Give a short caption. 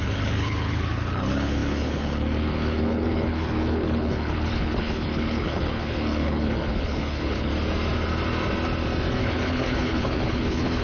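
ATV engine running steadily at a low trail pace, its pitch rising and falling a little with the throttle.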